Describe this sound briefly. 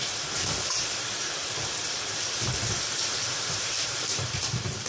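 Shower spray hissing steadily onto a blue-and-gold macaw and the bathtub, broken by irregular bursts of splashing and wet wing-flapping as the macaw spreads and shakes its wings under the water.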